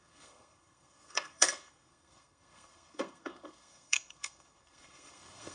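Several sharp, short metallic clinks and taps, about seven in all, from small metal parts and hand tools being handled during a spark plug change.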